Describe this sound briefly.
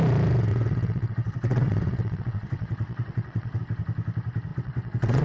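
Motorcycle engine running through an Akrapovic carbon slip-on muffler with no baffle insert fitted.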